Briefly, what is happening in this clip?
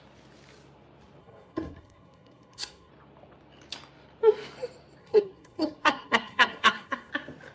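A woman laughing: a quiet, breathy start with a couple of light taps.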